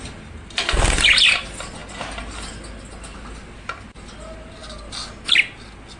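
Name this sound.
budgerigar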